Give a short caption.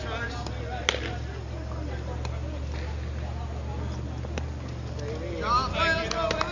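Men's voices calling out on a slowpitch softball field.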